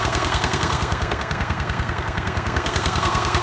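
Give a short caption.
RTZ155 walking tractor's single-cylinder diesel engine chugging under load as it works through a flooded rice paddy.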